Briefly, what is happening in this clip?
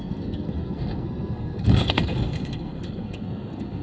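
Steady road and engine noise of a car driving through city traffic, heard from the moving vehicle.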